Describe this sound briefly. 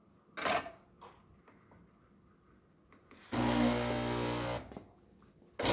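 Gaggia Cadorna Plus espresso machine pumping hot water out of its wand into a stainless steel pitcher.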